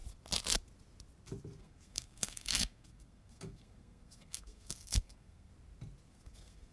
Sound effects > Objects / House appliances
Peeling a tangerine. Suggestion of use: tearing flesh, bones crushing. Recorded with Zoom H2.
fruit, tangerine, peeling